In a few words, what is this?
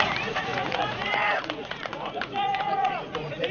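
cheering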